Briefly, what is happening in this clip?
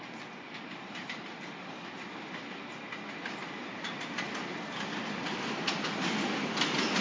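New York City Subway R142A train running into the station, its wheels clattering over the rail joints and growing louder until the cars pass at full volume.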